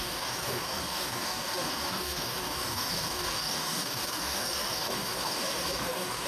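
Milling machine running steadily, its end mill cutting a slot into a metal bar clamped in a vise.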